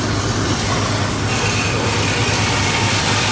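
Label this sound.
kitchen equipment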